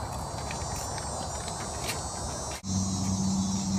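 A steady, high insect chorus over outdoor background noise. About three seconds in it breaks off suddenly and a low steady hum takes over.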